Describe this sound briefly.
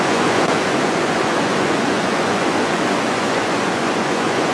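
The Aare river rushing through its rock gorge.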